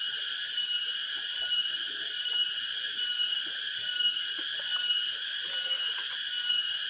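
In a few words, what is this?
insects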